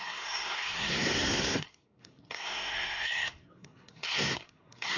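Hitachi WH18DDL2 18 V cordless impact driver running free with no load, triggered four times. First comes a long run whose whine rises and then holds steady, then a shorter run at a lower pitch, then two short blips of the trigger.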